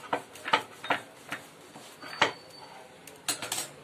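A kitchen knife cutting through soft pav bread rolls on a wooden chopping board: a string of sharp knocks and crunches, the loudest about two and a half seconds in and a quick pair near the end.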